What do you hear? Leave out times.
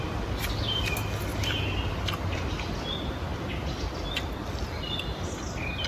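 Small birds calling faintly.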